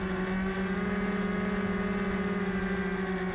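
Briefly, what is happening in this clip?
Electric motor and propeller of a Yellow Bee RC airplane whining in flight, heard close up from a camera mounted on the plane.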